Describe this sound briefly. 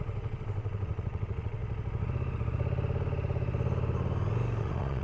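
KTM 1290 Super Duke GT's V-twin engine running at low revs as the motorcycle rolls slowly along.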